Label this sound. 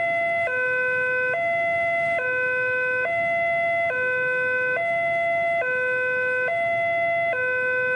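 crossing siren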